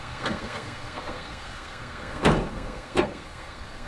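A heavy cardboard-boxed propane fire pit, about 89 pounds, dragged across a pickup truck's bed toward the tailgate, with two louder scrapes about two and a half and three seconds in. A steady low rumble runs underneath.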